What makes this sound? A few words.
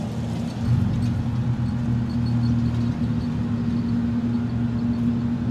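truck engine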